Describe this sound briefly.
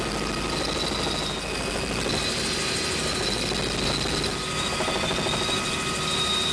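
Helicopter engine and rotor noise heard inside the cabin: a loud, steady drone with several constant tones and a high whine that wavers slightly in pitch.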